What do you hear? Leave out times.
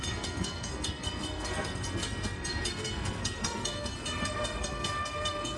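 Freight train of covered cement hoppers rolling past at a grade crossing, a steady rumble of steel wheels on rail.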